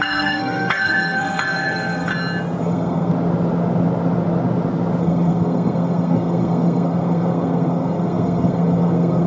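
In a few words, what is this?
train bell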